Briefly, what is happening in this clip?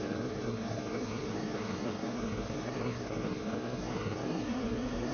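Steady, loud running noise heard inside a moving AC09B metro car, the rumble of wheels on rail filling the cabin.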